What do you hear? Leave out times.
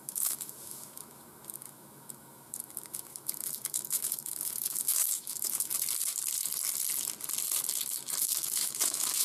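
Hands picking at and tearing open the sticky wrapping of a boxed card game, in scattered crinkles and rips.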